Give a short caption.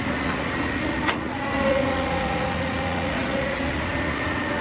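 Volvo EC210BL tracked excavator working at steady engine speed, with its hydraulics whining in several tones that shift in pitch as the boom and bucket move through the clay.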